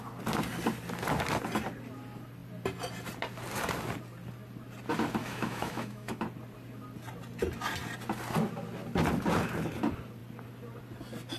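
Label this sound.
radio chassis handling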